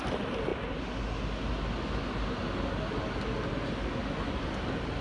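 Concarril NS-88 rubber-tyred metro train running between stations, heard from inside the car: a loud, steady rumble of running gear and traction noise.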